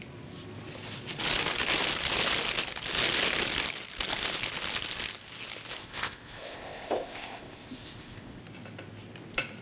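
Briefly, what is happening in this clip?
Paper food wrappers and a white paper takeout bag crinkling and rustling in the hands, in irregular bursts with pauses between, as the wrappers are handled and the bag is crumpled up.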